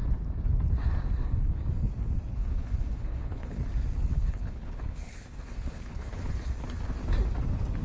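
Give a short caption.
Wind buffeting a helmet-mounted camera's microphone while a mountain bike descends a dirt trail, a steady low rumble with tyre noise over dirt and a few sharp clicks.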